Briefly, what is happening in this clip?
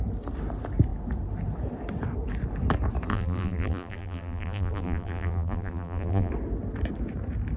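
A cat chewing and biting tuna fish: a continuous run of small chewing clicks.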